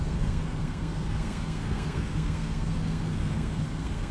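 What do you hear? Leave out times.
Inside a car driving on a rain-soaked highway: a steady low rumble of engine and tyres with a hiss of spray from the wet pavement, and a few sharp clicks spread through it.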